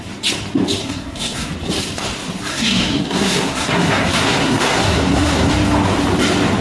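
A backpack being rummaged through on a classroom desk: rustling of the bag and its contents with scattered knocks of things against the desk, the sharpest about half a second in. A low rumble joins about four and a half seconds in.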